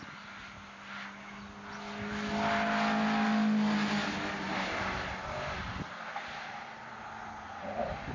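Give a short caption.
Toyota MR2 (SW20) with a BEAMS 3S-GE four-cylinder engine driving past at speed on a race track.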